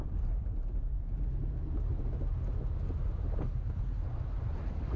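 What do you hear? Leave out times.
Toyota FJ Cruiser driving through deep sand: a steady low rumble of engine and driving noise with wind buffeting the microphone, and scattered knocks and rattles.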